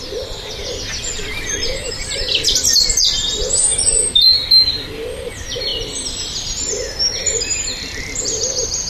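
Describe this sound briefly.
Birds chirping in the background, a dense run of many short high calls throughout.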